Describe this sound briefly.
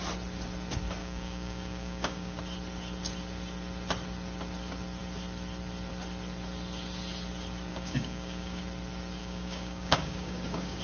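Low, steady electrical mains hum with a few faint, isolated clicks scattered through it: quiet room tone.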